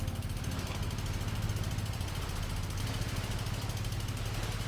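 An engine running steadily at idle, a low hum with a fast, even pulse.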